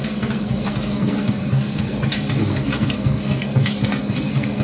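Motorised treadmill running with a steady low hum while a Siberian husky puppy's paws tap irregularly on the moving belt.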